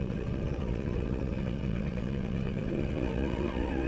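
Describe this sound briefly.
Classic car engines running steadily, with an engine revved several times, its pitch rising and falling.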